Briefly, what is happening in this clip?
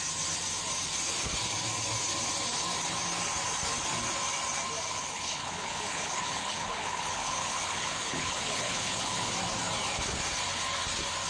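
Sawmill band saw running steadily, a constant high whine over a hiss.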